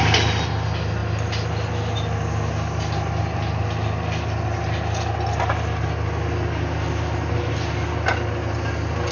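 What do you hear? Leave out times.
Diesel engine of a Cat wheeled scrap material handler running steadily with a low drone. A few light knocks sound over it.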